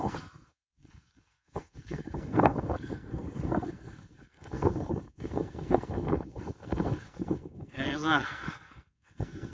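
A man talking outdoors, with wind buffeting the microphone as a low rumble under his voice.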